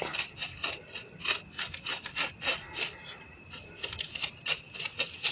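Crickets trilling at night: a steady, high-pitched, finely pulsing chirr.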